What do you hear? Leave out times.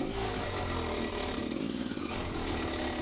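Enduro motorcycle engine running under load, its revs rising and falling again and again.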